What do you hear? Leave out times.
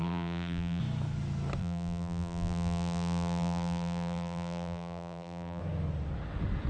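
Volkswagen Vanagon engine running on the move, its pitch rising and falling several times as it is revved and throttled back. The sound breaks off abruptly a few times.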